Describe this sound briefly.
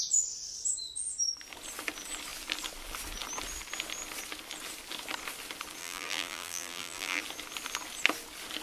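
Songbirds singing busily in a hedgerow.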